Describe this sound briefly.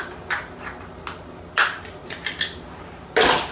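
Makeup containers and tools handled and set down on a counter: a string of irregular clicks and clacks.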